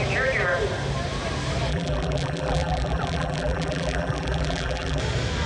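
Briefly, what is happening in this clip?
A street stock race car's engine running steadily at low speed, cruising slowly on a victory lap.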